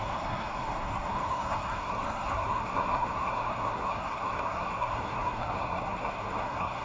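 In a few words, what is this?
rapids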